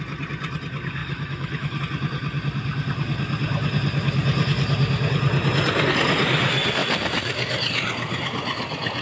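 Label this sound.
diesel locomotive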